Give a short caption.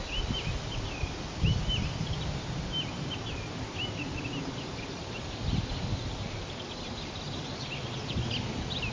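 Small birds chirping in short, repeated high calls, with a low gusting rumble of wind on the microphone.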